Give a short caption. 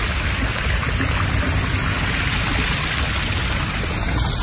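Steady splashing trickle of a small rock waterfall spilling into a backyard koi pond.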